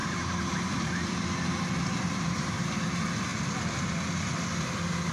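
Rice combine harvester running steadily while harvesting: an even engine drone with a constant hum.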